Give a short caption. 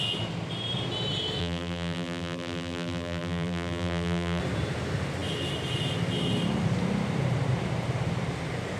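Road traffic in heavy rain: a steady rush of rain and engines. Vehicle horns give short toots several times.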